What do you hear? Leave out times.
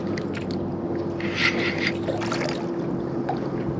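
Spinning reel worked against a hooked fish.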